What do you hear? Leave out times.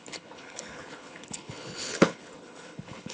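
Close-miked chewing of pineapple.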